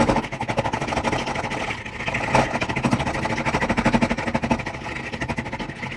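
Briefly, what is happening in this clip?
A fork beating raw eggs in a bowl for scrambled eggs: fast, steady clicking of the fork against the bowl.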